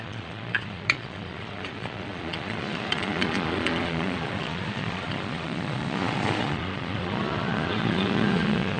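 A few light clicks and clinks from handling a ceiling fan's metal motor housing and canopy, over a steady background noise that slowly grows louder.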